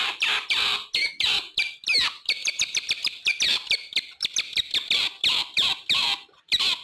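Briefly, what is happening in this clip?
Otters calling.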